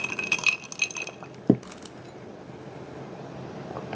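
Ice cubes clinking inside a glass mug of soda as it is lowered, in quick ringing clinks over the first second and a half. The mug is then set down on the table with one sharp knock.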